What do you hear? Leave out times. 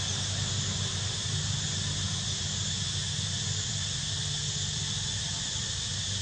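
Steady high-pitched drone of an insect chorus, over a low steady rumble.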